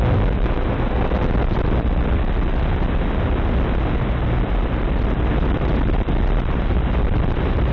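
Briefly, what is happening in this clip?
Loud, steady buzzing hiss on a small indoor FPV quadcopter's flight recording, changing little throughout.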